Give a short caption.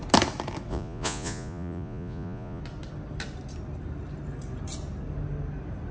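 Lid of a thin clear plastic takeaway container being unclipped and pried open.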